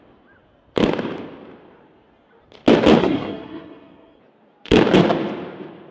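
Ground firework chain (batteria alla bolognese) going off in loud bangs about every two seconds: one single bang, then two doubled ones, each followed by a long echoing fade.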